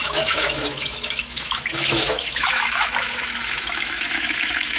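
Kitchen tap running water into a glass cup held under it in a stainless steel sink, with a few short knocks as the glass is handled.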